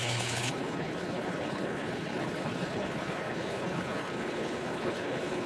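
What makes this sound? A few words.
skid steer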